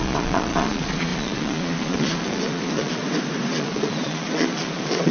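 Pen writing on paper: faint, short scratching strokes as an equation is written out.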